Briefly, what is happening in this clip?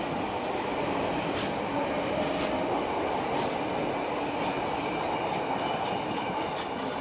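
Container wagons of a CargoNet intermodal freight train rolling past.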